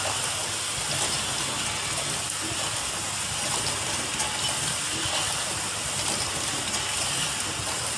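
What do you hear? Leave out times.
Pneumatic automatic toy gearbox assembly machine running: a steady mechanical hum with rattling and sharp clicks from its stations.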